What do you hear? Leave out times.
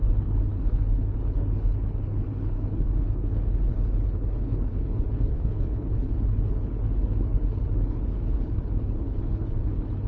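Steady low rumble of a car driving at speed on a wet motorway, heard inside the cabin: engine and tyre noise on wet tarmac.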